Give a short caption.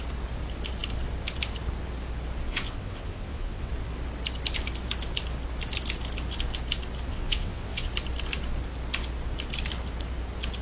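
Computer keyboard typing in quick bursts of keystrokes with short pauses between them, over a faint steady low hum.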